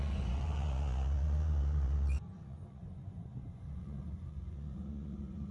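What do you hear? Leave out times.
An off-road 4x4 truck's engine running under load on a trail, its pitch rising and falling as the throttle changes.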